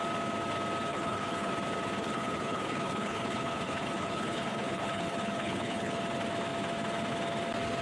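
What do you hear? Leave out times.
Bell AH-1Z Viper attack helicopter in flight.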